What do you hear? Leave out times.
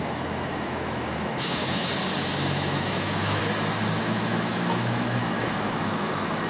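R62A subway train standing at the platform with a steady low hum.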